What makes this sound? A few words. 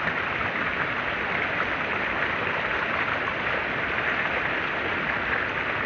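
river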